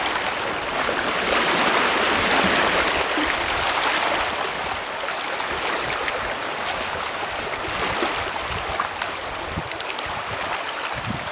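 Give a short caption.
Sea water washing and splashing around shoreline rocks.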